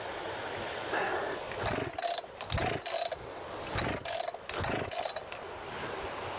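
Two-stroke chainsaw being pull-started: the recoil starter cord is yanked again and again with quick rasping whirrs, and the engine fails to catch.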